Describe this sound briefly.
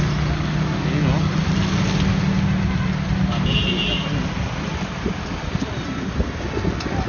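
Road traffic close by.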